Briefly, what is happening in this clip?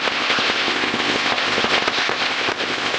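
Fireworks going off: a continuous dense crackling of many small bursts, with sharper louder pops scattered through it.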